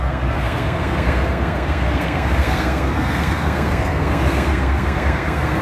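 Wind buffeting the microphone of a handheld phone: a steady, low, rumbling hiss with no breaks.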